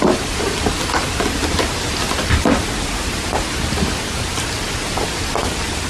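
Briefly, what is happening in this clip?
A cat playing on a carpeted scratching ramp, pouncing and batting at a feather boa toy. Its paws land in a handful of irregular light thumps and taps.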